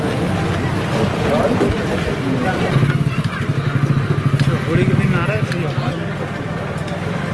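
Busy street sound: people's voices talking over a running motor vehicle engine, with a fast throb that is strongest from about three to five and a half seconds in.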